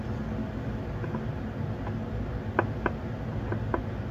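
A few faint, sharp clicks and taps from soldering work on a circuit board, mostly in the second half, over a low steady hum.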